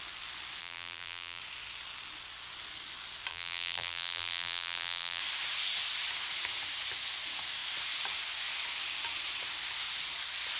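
A spiced tomato mixture sizzling in a frying pan on a portable gas burner while a wooden spatula stirs it, with a few light scrapes of the spatula. The sizzle grows louder about three and a half seconds in.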